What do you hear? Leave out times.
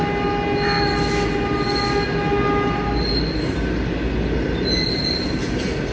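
Loaded coal freight wagons of a passing goods train rolling by close up, a steady rumble of wheels on rail.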